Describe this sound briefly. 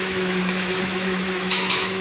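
Self-loading concrete mixer truck discharging concrete: the engine and turning drum give a steady hum, over the gritty rush of wet concrete sliding down the chute.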